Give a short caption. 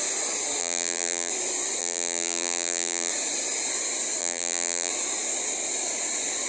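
Steady rush of falling water from the Düden waterfall, an even, unbroken roar.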